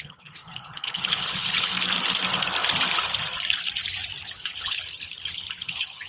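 A mass of fish splashing and churning at the water's surface in a feeding frenzy as feed is thrown to them. The splashing swells about half a second in, is loudest around one and a half to two and a half seconds in, then eases to a steady churning.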